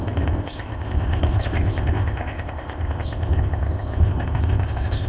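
A vehicle engine idling steadily: a low hum with a fast, even pulse. Over it a small bird gives short, falling high chirps several times.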